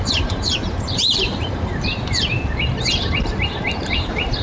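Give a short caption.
Small songbirds chirping many times in quick, short falling notes, with a few rapid trills, over a steady low rumble.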